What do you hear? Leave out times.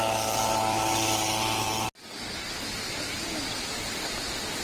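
An engine drones steadily at a constant pitch.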